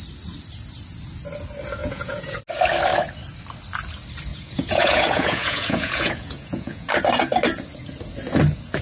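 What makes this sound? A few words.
insects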